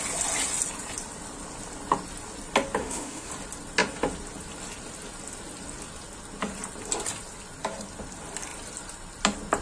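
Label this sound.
pouring and stirring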